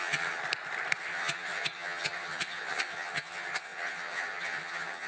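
Audience applauding. One clapper near the microphone stands out with sharp, evenly spaced claps at about two or three a second for the first four seconds.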